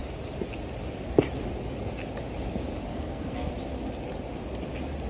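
Footsteps on a paved path, light ticks at a slow walking pace with one sharper click about a second in, over steady outdoor background noise.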